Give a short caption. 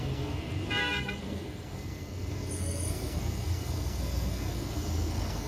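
Busy street traffic: engines of passing cars and an express coach bus rumbling steadily.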